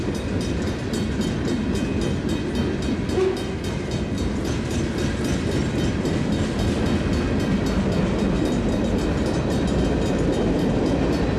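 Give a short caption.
Freight train cars rolling steadily past a grade crossing: a continuous rumble of steel wheels on the rails.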